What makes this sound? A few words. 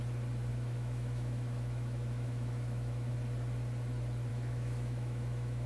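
hum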